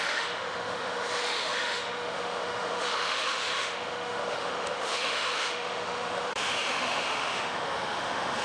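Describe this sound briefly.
Heavy construction equipment running steadily.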